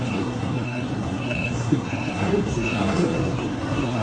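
Vehicle reversing alarm beeping steadily, about two short high-pitched beeps a second, over low background noise.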